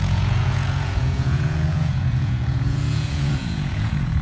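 Small off-road engines of a dirt bike and an ATV revving in sand, their pitch rising and falling as the throttle opens and closes.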